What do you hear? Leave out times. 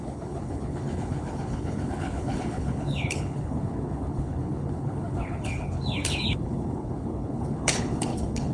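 Rock pigeons' wings flapping as birds fly in and land.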